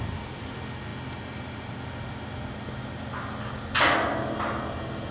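Steady low hum of machinery, with a short click near the start and one loud metallic bang with a ringing tail about three and a half seconds in, plus a few fainter knocks: metalwork on a steel frame, likely hammering.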